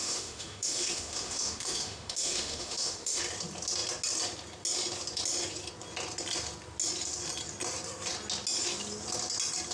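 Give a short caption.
Metal slotted spatula scraping and clinking against a steel kadhai in quick repeated strokes as dried elephant foot yam pieces are stirred, with hot oil sizzling steadily underneath.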